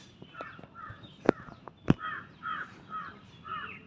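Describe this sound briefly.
Crows cawing over and over in short runs of two to five calls.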